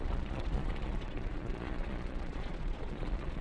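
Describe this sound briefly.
Inside a moving car on an unsealed road: steady engine and tyre rumble, with gravel crackling under the tyres.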